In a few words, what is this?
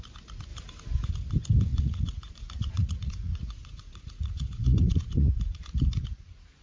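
hair clipper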